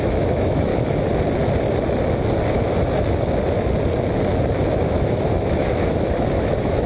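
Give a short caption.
Apollo Jet Star flex-wing microlight trike in cruising flight, its engine and pusher propeller running at a steady drone mixed with rushing airflow on the exposed camera. The level does not change throughout.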